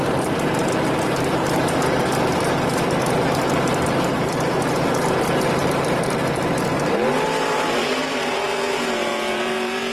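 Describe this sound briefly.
Drag-racing pickup truck's engine running steadily and loudly.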